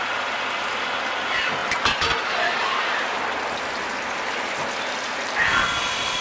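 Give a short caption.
Automatic valve-lifter drilling and chamfering machine running its cycle, with cutting coolant spraying and splashing over the work.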